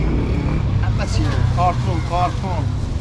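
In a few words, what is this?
vehicle engine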